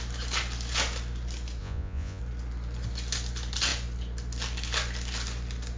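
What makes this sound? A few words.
foil wrapper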